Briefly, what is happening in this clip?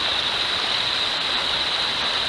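River water running steadily over a shallow, rocky riffle, an even rushing sound, with a steady high-pitched hiss laid over it.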